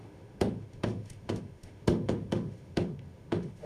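Stylus tapping and clicking against a touchscreen display while a word is hand-written on it: about ten short, light clicks at irregular intervals.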